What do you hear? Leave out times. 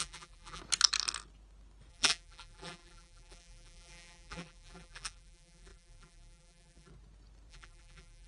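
Plastic LEGO bricks clicking and clattering as a hand handles and turns a LEGO model engine: scattered irregular clicks.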